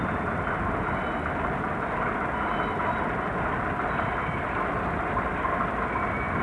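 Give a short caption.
Diesel coach engines running steadily, a continuous rumble with a faint whine above it.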